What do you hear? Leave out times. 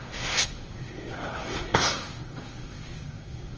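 Handling noise: a few sharp knocks and a rustle that swells and stops, with no clear source.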